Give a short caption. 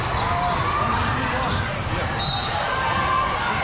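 Basketball game in a large hall: a ball bouncing on the hardwood court and many voices of players and spectators talking, with repeated brief high-pitched tones throughout.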